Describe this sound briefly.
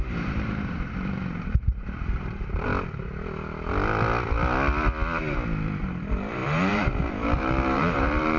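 Dirt bike engine heard from the rider's helmet camera, revving up and dropping back over and over as the bike accelerates, shifts and slows through the track, with wind rushing over the microphone.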